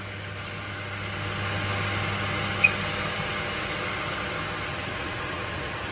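Stir-fried vegetables cooking in a wok covered by a glass lid: a soft steady hiss over a constant low hum, with one small tick about two and a half seconds in.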